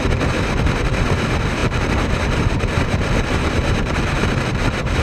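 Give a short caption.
Steady low rumble of engine and wind noise.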